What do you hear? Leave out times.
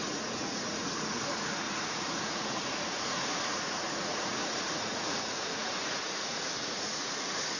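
A GWR Castle Class steam locomotive standing in steam lets out a loud, steady hiss of escaping steam.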